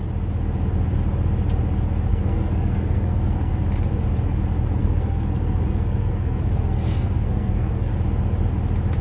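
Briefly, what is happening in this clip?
Steady low rumble of an idling truck engine, even throughout, with a few faint clicks now and then.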